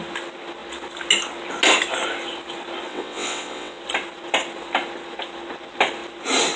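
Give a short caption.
Cutlery clinking and scraping on dinner plates during a meal: a scattered series of sharp clicks.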